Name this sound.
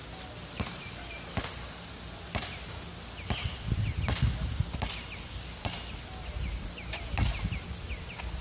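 basketball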